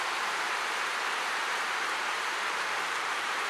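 Large stadium crowd applauding, a dense, steady clatter of clapping.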